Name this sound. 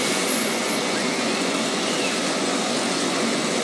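roller coaster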